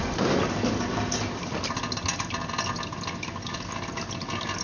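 Water drops falling one at a time into a metal basin: a few separate drips, the loudest about half a second in, then fainter ticks.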